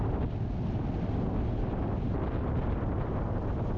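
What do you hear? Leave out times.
Wind buffeting the microphone, a loud and steady rumbling rush.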